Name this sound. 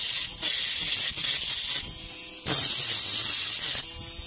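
angle grinder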